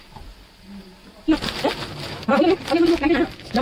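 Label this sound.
voice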